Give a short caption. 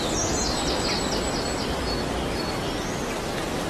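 Outdoor ambience: a steady faint background hiss.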